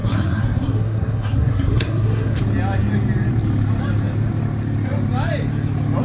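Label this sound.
car engine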